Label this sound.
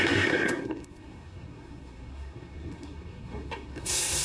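power tools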